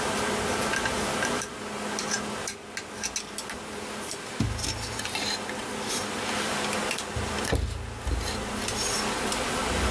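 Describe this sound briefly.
Small metal clicks and taps from a hand screwdriver and parts of a laser engraver's metal frame being handled during assembly, with a few dull knocks against the workbench. A low steady hum runs underneath.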